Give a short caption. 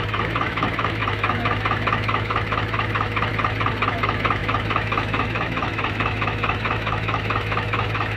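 SDLG crawler excavator's diesel engine running steadily with a fast, even pulsing beat.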